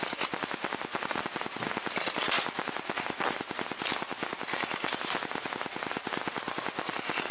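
Carving knife slicing shavings off a small wooden paddle blank: a few short, sharp snicks of the blade through the wood, about six in all, the loudest a little under three and a half seconds in, over faint background hiss.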